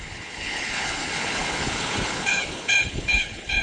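Small sea waves washing onto a sandy beach, the surf swelling through the middle, with wind rumbling on the microphone. Near the end, four short high-pitched notes repeat about twice a second.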